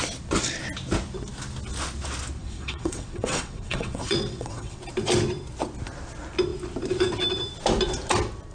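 Metal clinks and clicks of brake shoes, return springs and a screwdriver against the backing plate of a 1979 Camaro's rear drum brake as the bottom spring is worked into place. The clicks come irregularly, with the sharpest ones about seven and a half seconds in.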